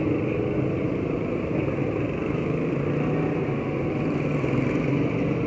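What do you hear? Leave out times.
Motorcycles and a car passing close by in street traffic, their small engines giving a steady hum over road noise.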